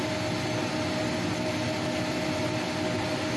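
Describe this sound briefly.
Steady machine hum with two steady tones over an even background noise, like a fan running in a small room.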